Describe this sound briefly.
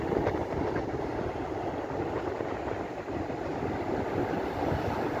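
Wind blowing on the microphone over the steady noise of breaking ocean surf.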